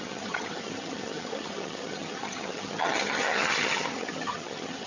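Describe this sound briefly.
Water splashing and sloshing as a person wades through a shallow stream, in three bursts.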